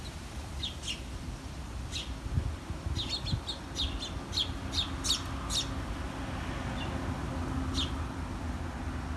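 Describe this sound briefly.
House sparrows chirping.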